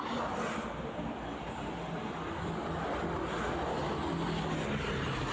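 Steady, loud roadside vehicle noise: traffic passing close by, with a low engine hum running underneath.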